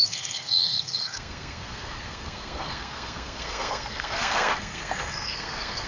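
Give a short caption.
Bird calls in two stretches: first a flock's dense, rapid high-pitched chirping.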